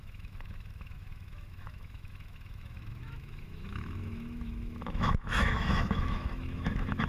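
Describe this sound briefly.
Quad bike engine revving up and down as it fords a river, with water splashing around it.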